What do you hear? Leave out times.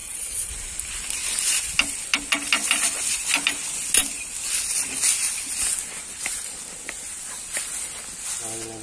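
A quick run of sharp metal clinks and knocks.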